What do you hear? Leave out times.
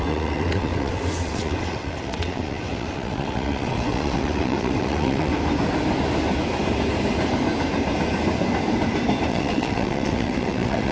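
Double-stack intermodal container train rolling past, its steel wheels rumbling steadily on the rails, with a few faint clicks.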